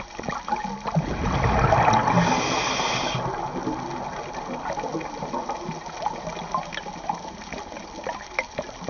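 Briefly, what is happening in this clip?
Scuba diver breathing underwater through a regulator.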